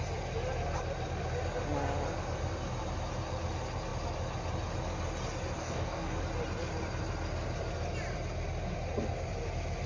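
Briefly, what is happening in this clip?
A parked coach bus's diesel engine idling steadily, heard from inside the passenger cabin, with a few short knocks.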